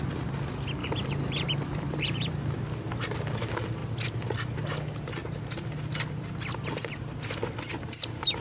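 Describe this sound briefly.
A brood of ducklings peeping, a constant chorus of many short, high chirps that slide downward.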